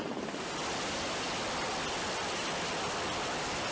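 Steady, even rushing hiss of helicopter rotor downwash as a cargo sling load is lowered onto a ship's deck, setting in about half a second in.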